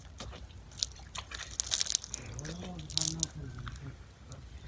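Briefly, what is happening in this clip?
Slurping sips of tea over a steady rumble of wind on the microphone.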